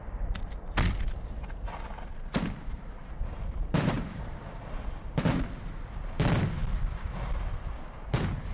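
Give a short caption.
Italian aerial firework shells going off in succession.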